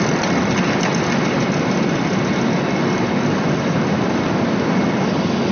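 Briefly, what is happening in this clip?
Steady street background noise.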